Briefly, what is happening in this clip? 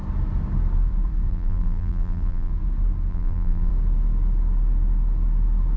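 A car driving slowly on a town road: a steady low rumble of engine and tyres on asphalt.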